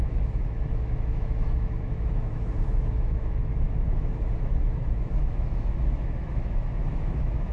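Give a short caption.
Car driving on a highway, heard from inside the cabin: steady engine hum and tyre and road rumble.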